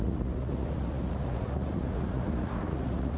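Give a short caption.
Steady rumbling wind and road noise from a car driving at speed, wind buffeting the microphone.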